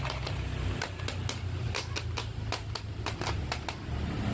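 Hard plastic toy figures clicking and knocking against each other and the plastic basket as they are handled: a string of sharp, irregular clicks, several a second, over a low steady hum.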